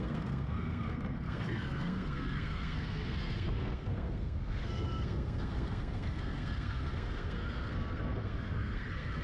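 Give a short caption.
Alta Redshift MXR electric dirt bike's motor whining, its pitch rising and falling again and again with the throttle, over a steady rush of wind noise.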